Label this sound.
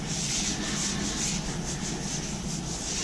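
putty knife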